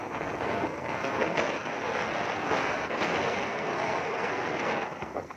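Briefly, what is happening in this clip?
Wind rushing over the microphone of a moving motorcycle, with its engine running underneath.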